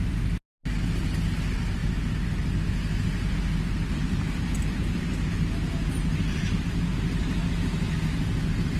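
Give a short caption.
The turbocharged 2.0-litre four-cylinder of a Toyota Celica ST205, with its exhaust freshly repaired, heard from inside the cabin. It idles steadily.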